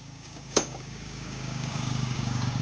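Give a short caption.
A motorcycle engine running nearby.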